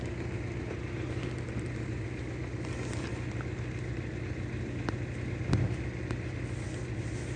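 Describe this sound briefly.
Steady low engine hum of a vehicle idling.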